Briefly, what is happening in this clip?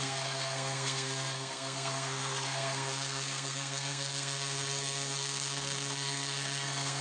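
DeWalt random orbit sander running steadily with 220-grit paper against a wooden axe handle, a final smoothing pass before oiling, with a steady motor hum under the rasp of the abrasive.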